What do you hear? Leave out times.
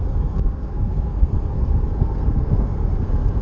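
Steady road noise of a vehicle driving along a paved highway: a continuous low rumble from the tyres and engine, with a faint steady hum above it.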